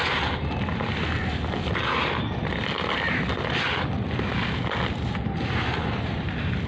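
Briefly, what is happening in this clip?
Crushed charcoal granules crunching and rustling as hands scoop, squeeze and crumble handfuls back onto the pile, in about seven separate bursts.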